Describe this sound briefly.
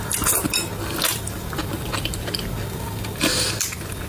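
Chopsticks clicking and scraping against a glazed ceramic bowl, with many sharp irregular clicks, alongside the mouth sounds of chewing green chili peppers and braised pork belly.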